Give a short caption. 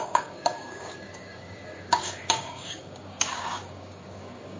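A metal spoon clinking and scraping against a steel bowl and plate while wet ground urad dal paste is scooped out onto flour, in irregular clusters of sharp taps.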